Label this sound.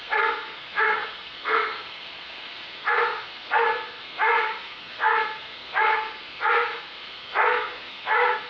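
dog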